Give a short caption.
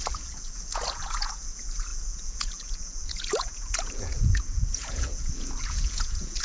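Water sloshing and splashing in irregular spurts, with scattered sharp knocks, over a steady high-pitched hiss.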